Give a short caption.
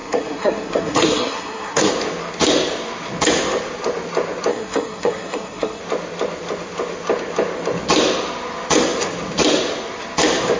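ZY-510B automatic steel rule bending machine working a strip of blade steel. Its drive runs with a steady, fast mechanical chatter, broken every so often by groups of about four sharp metallic clacks.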